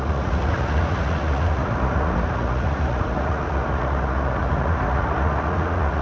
Sound effects > Vehicles
recorded on zoom h1n
car, skoda, vehicle